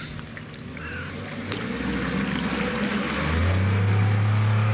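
Motorboat's Suzuki outboard motor speeding up as the boat pulls away. Its note rises over a couple of seconds, then runs steadily and loud, with the hiss of water from the wake.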